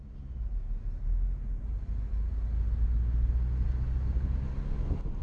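Steady low rumble of a car driving on a rough road, heard from inside the cabin. It grows louder about a second in.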